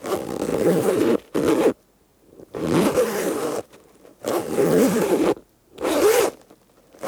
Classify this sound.
Sound effects > Objects / House appliances